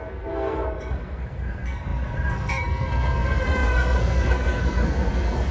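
Norfolk Southern diesel freight locomotives approaching, the air horn chord breaking off about half a second in. Then the low rumble of the engines grows loud as the locomotives pass close by.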